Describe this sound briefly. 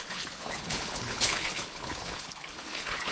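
Footsteps crunching and knocking irregularly on loose rock underfoot.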